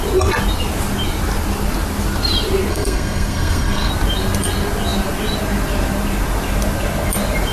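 A handful of computer mouse clicks, single sharp clicks a second or two apart, over a faint steady low hum.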